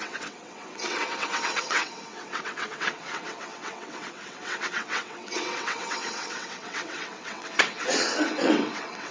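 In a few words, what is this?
pen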